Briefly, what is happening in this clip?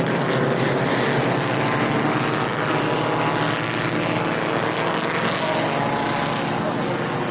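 Engines of several pre-war racing sports cars running hard.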